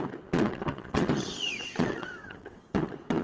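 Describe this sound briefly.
Aerial fireworks display.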